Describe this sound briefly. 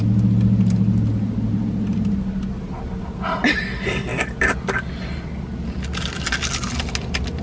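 Paper wrappers around egg rolls crinkling in short bursts while people bite and chew, over a steady low hum in a car's cabin.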